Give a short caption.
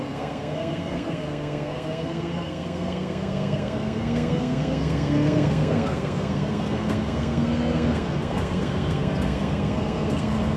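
Alexander Dennis Enviro 200 MMC bus heard from inside the saloon as it accelerates.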